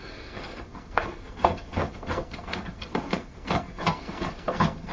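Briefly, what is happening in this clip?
Irregular clicks, knocks and rattles of hand tools and metal parts as a Mitsubishi E500 VFD is unscrewed and worked out of its sheet-metal case.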